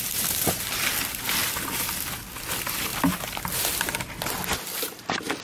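Barefoot footsteps through dry undergrowth: dead leaves and twigs rustling and crackling underfoot and against the legs. The sharpest, loudest crunch comes about three seconds in, as a foot lands close by.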